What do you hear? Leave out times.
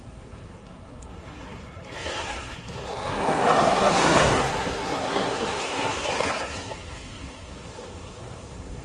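Small waves washing up onto a sandy beach from calm water, three washes swelling and fading.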